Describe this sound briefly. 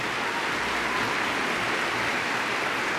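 Audience applause, blended into an even, steady hiss with no separate claps standing out.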